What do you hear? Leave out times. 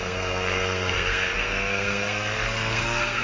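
Racing kart's small engine running hard, heard from the kart itself.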